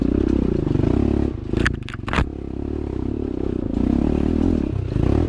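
Enduro dirt bike engine running under changing throttle, its pitch rising and falling, with a few sharp clacks about one and a half to two and a half seconds in.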